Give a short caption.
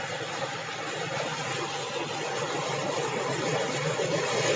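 Saraighat Express passenger train running across a steel truss bridge, heard from inside the coach: a steady rumble of wheels on rails.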